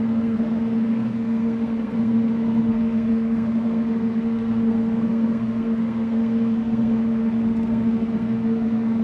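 Steady hum of a kitchen appliance's motor or fan running, with one low pitched tone and a faint regular pulsing beneath it.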